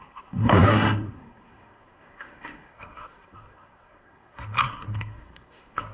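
Wooden parts being handled on a wooden workbench: a short scraping rush about half a second in, then scattered light clicks and taps. Near the end, fluted wooden dowels clatter as a hand rummages through them in a small plywood box.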